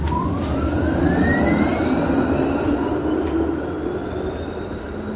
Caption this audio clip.
Sound effects > Vehicles
Tram sound in Tampere Hervanta Finland